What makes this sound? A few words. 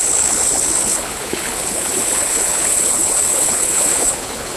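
crickets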